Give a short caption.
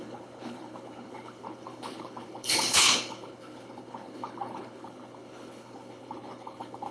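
Aquarium water bubbling and trickling over a steady pump hum. Three brief knocks or rubs break in.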